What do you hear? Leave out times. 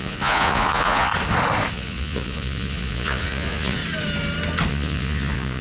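2009 Ford F-250 pickup with a snow plow, its engine running steadily.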